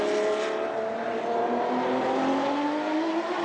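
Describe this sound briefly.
1972 Tecno PA 123/3 Formula One car's 3-litre, 180° V12 (flat-twelve) racing engine running hard as the car goes past.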